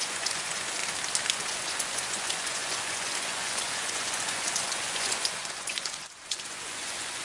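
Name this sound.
rain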